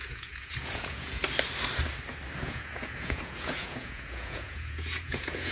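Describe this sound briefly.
Scattered light clicks and rustling handling noise over a low hum.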